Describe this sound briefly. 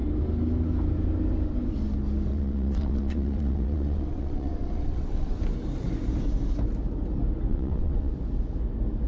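Car engine and road rumble heard from inside the cabin.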